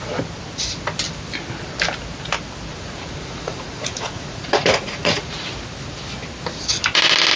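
Small objects being handled on a wooden tabletop: scattered light clicks and knocks, then a rapid rattle lasting under a second near the end, the loudest sound.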